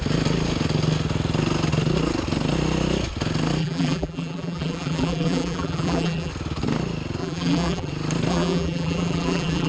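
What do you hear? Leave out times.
Enduro dirt bike engine pulling under load up a steep, rocky climb, the throttle easing off and opening again several times.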